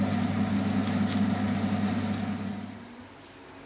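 A hob and a frying pan give a steady low electric hum with a faint hiss and light crackle as parchment-wrapped fish parcels cook in the dry pan. The sound stops about three seconds in.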